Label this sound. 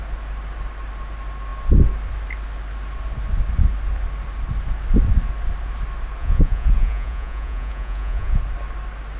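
thumps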